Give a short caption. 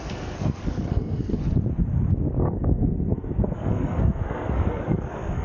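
Small waves washing up onto a sand and pebble shoreline.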